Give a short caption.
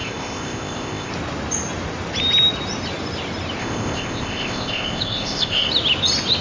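Small birds chirping and twittering, short high sliding calls in scattered clusters, over a faint steady hiss.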